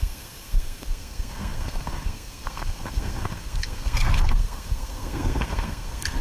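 Low rumbling handling noise on a GoPro action camera's microphone, with a few sharp clicks around the middle as a spinning reel is handled for a cast.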